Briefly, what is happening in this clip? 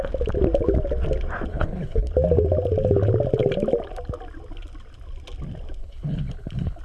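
Underwater ambience recorded by a camera swimming below the surface: a steady low rumble of moving water with scattered sharp clicks.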